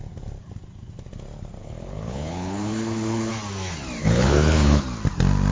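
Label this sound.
motorcycle engine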